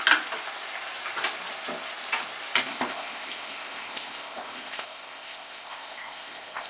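Chopped tomato frying in hot oil in a kadai: a steady sizzle, with a handful of short knocks and scrapes of a stirring utensil against the pan in the first half.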